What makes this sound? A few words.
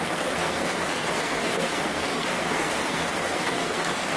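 hiss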